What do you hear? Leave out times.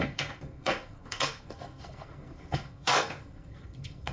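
Irregular clicks, taps and light knocks of a metal Upper Deck The Cup card tin being handled and opened, the lid coming off and the boxed cards taken out, with a sharper knock now and then.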